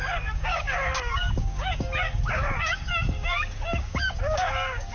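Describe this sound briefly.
A pack of rabbit-hunting dogs baying and yelping in many overlapping calls, the hounds giving voice while they run a rabbit.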